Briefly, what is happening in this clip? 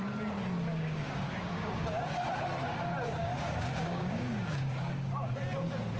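Banger-racing cars' engines running hard as they race, rising and falling in pitch as they rev, with tyres squealing and skidding.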